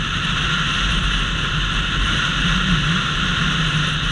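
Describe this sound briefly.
Steady, loud wind blast on a helmet-mounted action camera's microphone while riding at speed, with the Bajaj Pulsar RS200's engine running underneath.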